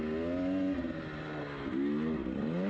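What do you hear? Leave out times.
Dirt bike engine revving hard and falling back again and again, its pitch climbing and dropping many times as the bike is ridden over rough dirt track.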